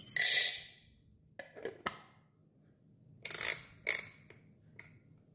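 Coffee beans poured from a canister into a plastic grinder hopper, a loud rattle lasting about a second. A few short clicks follow, then a second, shorter rattling burst about three and a half seconds in and a last click.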